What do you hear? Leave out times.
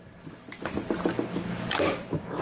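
Slime being poked and pressed with fingertips on a table, giving off irregular sharp clicks and small pops.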